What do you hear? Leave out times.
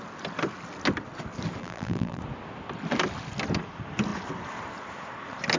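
Wooden oars of a small rowboat being worked through the water, with a few sharp knocks at irregular intervals from the oars against their rowlocks and the hull, over a steady wind rush on the microphone.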